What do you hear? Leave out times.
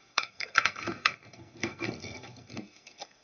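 Glass pickling jar being handled and lifted off a table.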